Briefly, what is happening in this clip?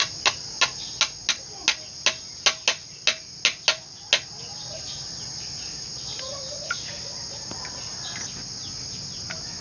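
Sharp taps of a screwdriver handle knocking a pin into a speargun's metal trigger mechanism. A few light taps come early.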